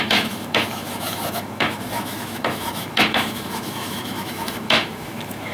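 Chalk writing on a chalkboard: a string of sharp, irregularly spaced taps and short scratches as the words are written.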